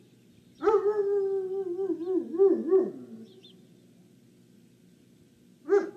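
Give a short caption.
A puppy calling out.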